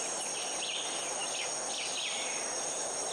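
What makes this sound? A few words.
insects and birds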